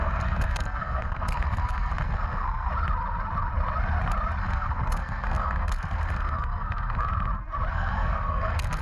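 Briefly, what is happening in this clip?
Radio-controlled Panther tank model running and turning, heard from a camera mounted on its hull: a steady mechanical running noise over a low rumble.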